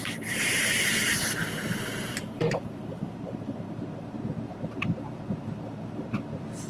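Sub-ohm vape being drawn on: air hissing through the dripping atomizer as the 0.23-ohm coil fires, for about two and a half seconds, loudest in the middle. A single sharp knock follows about two and a half seconds in.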